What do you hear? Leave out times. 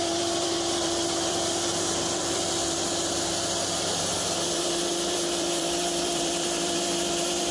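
Cook's AC-36 thin-kerf portable bandsaw mill running as its band blade feeds through a 20-inch cant on a slabbing cut: a steady machine hum with an even hiss of sawing over it.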